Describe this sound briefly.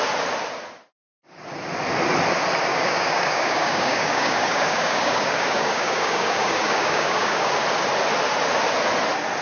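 Swollen, muddy river after rain, rushing fast over rocks: a steady rush of water.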